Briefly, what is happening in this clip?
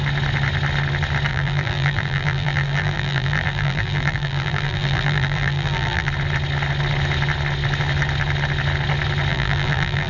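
Bass boat's outboard motor running under way.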